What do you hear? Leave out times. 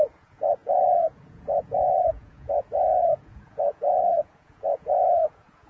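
Spotted dove cooing rapidly.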